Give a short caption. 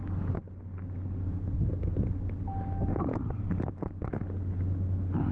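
Someone getting into a Ram pickup's cab: a run of clicks, knocks and rustles from the door and controls, with a single-pitch dashboard warning chime sounding on and off.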